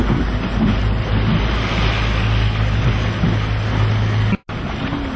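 Boat engine idling with a steady low hum under wind and sea noise. Near the end the sound cuts out for a moment and comes back without the hum, leaving wind and waves.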